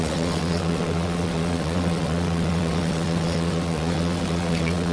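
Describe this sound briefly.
Steady low machine hum, with faint scrapes and ticks of a hoof knife paring a horse's hoof.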